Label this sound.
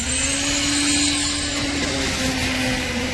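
motor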